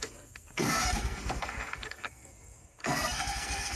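Kawasaki engine of a Swisher Brush King tow-behind brush mower being started on choke by its electric starter. It cranks in two bursts, a second and a half and then about a second long, with a short pause between, and catches right at the end, settling into a steady run.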